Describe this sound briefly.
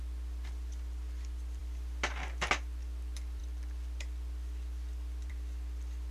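Scattered light clicks and taps of small parts being handled against an airsoft gearbox shell while a shim is changed.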